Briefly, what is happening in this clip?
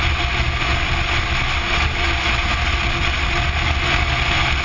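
Porsche 944 Turbo driving at speed, heard from a camera mounted outside on its front wing: heavy wind rumble on the microphone mixed with the turbocharged four-cylinder's engine note and tyre noise, at a fairly even level with no sharp changes.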